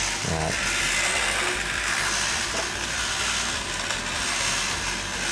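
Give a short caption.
Battery-driven motor and plastic gearbox of a Transformers Encore Omega Supreme toy robot walking.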